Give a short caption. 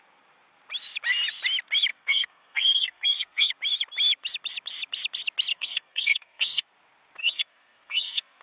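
Ospreys calling at the nest.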